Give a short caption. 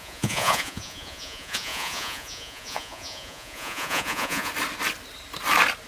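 Wooden hand float scraping and swishing over wet concrete in repeated irregular strokes, smoothing the surface of a freshly poured floor slab.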